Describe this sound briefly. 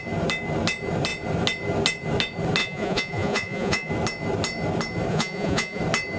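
Hand hammer forging a glowing damascus steel billet on an anvil.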